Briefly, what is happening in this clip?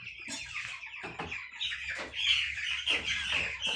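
A flock of two-week-old broiler chicks peeping constantly in a dense high chorus, with wing flapping and knocks as the birds are caught from the pen.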